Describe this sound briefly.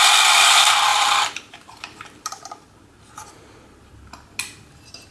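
Porst Reflex LPZ Super 8 camera's motor running in repeated bursts as the run button is pressed and let go: a steady whir that starts and stops sharply.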